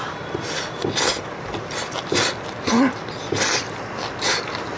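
A person slurping instant ramyeon noodles off chopsticks in a run of short slurps, about five or six, the loudest a little over a second in and again about three and a half seconds in.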